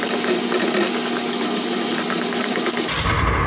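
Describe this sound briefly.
Spatula stirring gram flour through hot ghee in an iron karahi, with faint, rapid small ticks of crackling.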